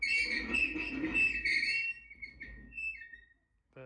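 A loud, high whistling sound with a rough noisy layer beneath, pulsing a few times over about two seconds, then trailing off in fainter high notes and stopping about three and a half seconds in.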